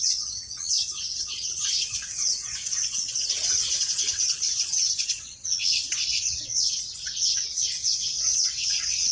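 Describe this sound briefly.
Yellow bittern chicks in the nest peeping.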